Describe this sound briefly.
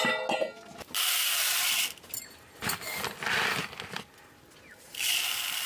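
Aluminium pots and dishes clinking and knocking as they are handled, with several short bursts of splashing water as rice is washed in a plastic bowl.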